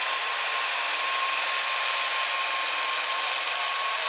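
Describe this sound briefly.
International Harvester farm stock diesel tractor at full throttle under heavy load, pulling a weight-transfer sled. The engine noise is loud and steady, with a thin high whistle held over it.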